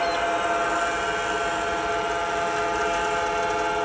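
Apple Lisa 2/10 computer running: a steady hum made up of several held whining tones, with no clicks or changes.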